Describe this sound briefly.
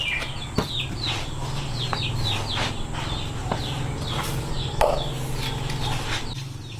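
Chickens calling: many short, high, falling peeps in quick succession, with a few sharp knocks scattered among them.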